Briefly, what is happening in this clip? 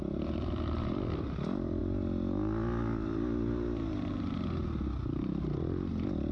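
Enduro dirt bike engine revving up and down without a break, its pitch rising and falling again and again as the throttle is worked through the stage.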